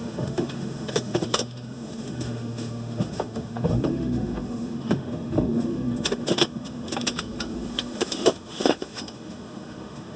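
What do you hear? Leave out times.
A truck engine heard from inside the cab as the truck rolls slowly along a dirt trail. Its low rumble swells and eases several times, with scattered sharp knocks and rattles from the cab.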